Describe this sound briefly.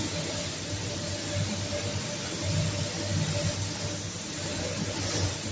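Gravity-feed paint spray gun hissing steadily as it sprays base coat, with small swells as the strokes change.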